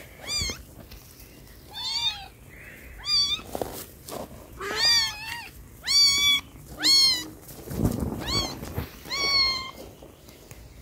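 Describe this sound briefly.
Young kittens meowing: over a dozen short, high-pitched mews, each rising and falling in pitch, some coming in quick pairs.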